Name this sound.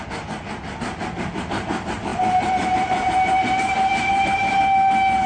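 steam locomotive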